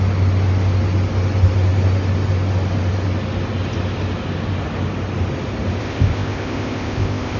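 Steady outdoor city background noise: a constant low rumble with hiss, with no distinct events.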